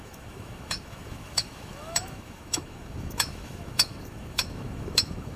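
Sharp clicks repeating very evenly, a little under two a second, starting about a second in, over a steady low rumble.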